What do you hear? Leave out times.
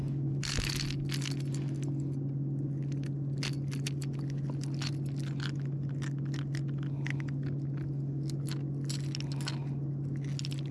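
A small fish being unhooked by hand: scattered clicks, rattles and scrapes of the lure and its treble hook against the fish.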